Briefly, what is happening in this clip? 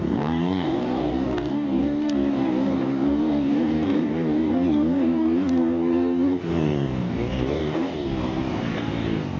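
Motocross bike engine at racing pace, heard from the rider's onboard camera. Its pitch rises and falls constantly as the throttle is worked through the track's corners and straights.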